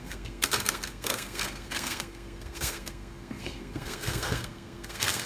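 Tissue paper in a shoebox rustling and crinkling in short, irregular bursts while a pair of knit running shoes, stuffed with paper, is lifted out and set down. The loudest crinkles come near the end.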